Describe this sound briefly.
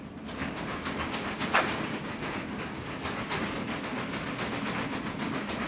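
Inside the cargo box of a moving box truck.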